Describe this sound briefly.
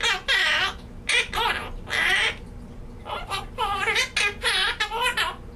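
Quaker parrot (monk parakeet) giving a string of short, high, wavering talk-like calls and laughs in quick bursts, with brief pauses between groups.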